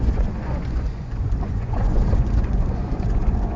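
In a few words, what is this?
car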